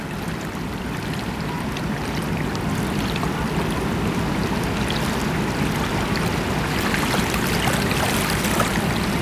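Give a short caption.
River water lapping and trickling against the shore, with a steady low hum underneath.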